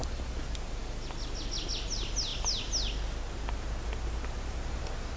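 A songbird sings one phrase of about ten quick, high notes, each sweeping downward and growing louder and longer towards the end, lasting under two seconds. A steady low rumble and a few faint clicks lie beneath.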